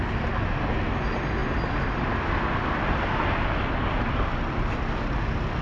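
Steady street and traffic noise with a low rumble as a tram creeps slowly over a track switch during a switch test, swelling slightly about three seconds in.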